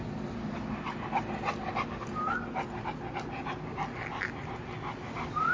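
A large mastiff-type dog panting steadily with its mouth open, its breaths coming in short quick strokes. Two brief rising squeaks stand out, one about two and a half seconds in and one near the end.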